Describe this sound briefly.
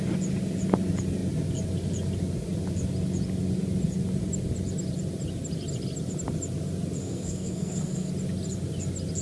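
Kubota rice combine harvester's diesel engine running in a steady low drone, slowly fading as the machine moves away.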